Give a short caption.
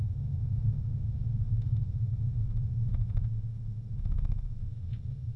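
Car in motion heard from inside the cabin: a steady low rumble of road and engine noise.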